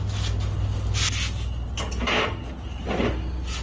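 Small under-counter fridge being opened, with a few short knocks and rustles of its door and contents about a second apart over a steady low hum.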